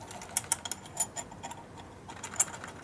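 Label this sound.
metal parts handling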